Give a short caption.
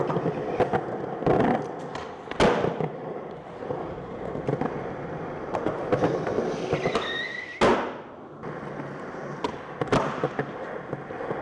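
Skateboard wheels rolling over concrete and pavement, broken again and again by the sharp cracks of tail pops and the slaps of the board landing, as one trick follows another.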